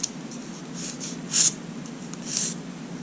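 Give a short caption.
Short, irregular scratching strokes of manicure work on long natural fingernails, some coming in quick runs, over a steady low hum.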